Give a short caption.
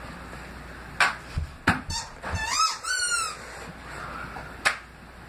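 A dog whines in a quick run of high, rising squeaks.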